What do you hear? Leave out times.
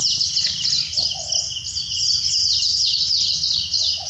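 Forest morning chorus: a dense, unbroken high-pitched chirping of birds and insects.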